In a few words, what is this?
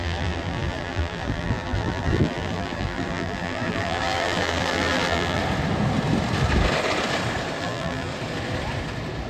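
roller coaster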